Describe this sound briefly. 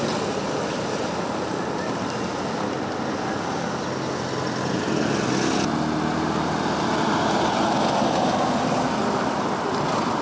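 Road traffic passing on a street: cars and motorcycles driving by.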